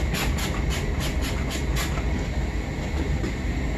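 Trigger spray bottle pumped rapidly, each pull a short hiss of foaming cleaner, about four a second, stopping about halfway through.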